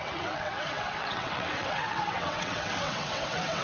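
Indistinct voices and shouts of a celebrating team and staff on a basketball court, a steady background of distant chatter with no single voice standing out.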